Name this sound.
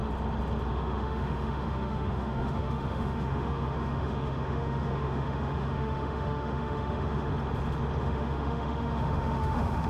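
bus engine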